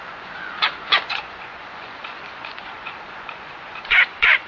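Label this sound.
bird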